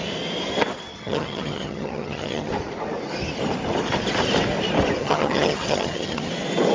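Electric R/C monster trucks racing over dirt, their motors and gears giving a high whine. Several sharp thumps come as the trucks hit and land off the ramps.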